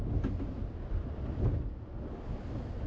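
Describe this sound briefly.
Strong wind blowing on the microphone over the rush of waves and water along the hull of a sailing yacht heeled hard in rough, whitecapped sea. The noise is dense and steady, heaviest in the low end.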